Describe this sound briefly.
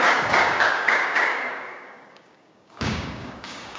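Table tennis ball clicking off bats and the table in quick strokes.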